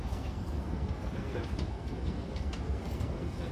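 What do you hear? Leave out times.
Hankyu Kobe Line electric train running at speed, heard from inside the carriage.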